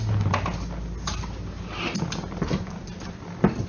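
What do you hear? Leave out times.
Clothes being handled: fabric rustling with a string of light clicks and knocks from clothes hangers.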